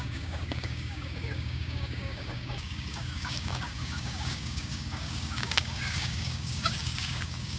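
A flock of chickens clucking, with scattered short calls, over a steady low hum.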